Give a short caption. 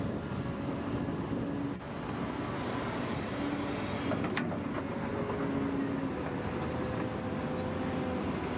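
Komatsu PC800LC hydraulic excavator's diesel engine and hydraulics working under load through a full dig, swing and dump cycle with its 7.5 m³ bucket, the engine note rising and falling as the loads change.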